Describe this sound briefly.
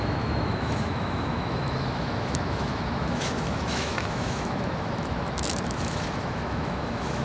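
Steady rushing outdoor background noise, such as wind or distant traffic.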